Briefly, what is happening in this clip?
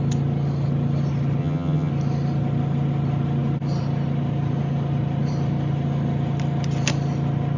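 Steady low hum of a running motor or fan.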